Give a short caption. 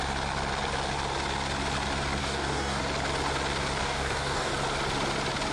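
Light helicopter coming in to land and hovering: a continuous steady rotor and turbine engine noise.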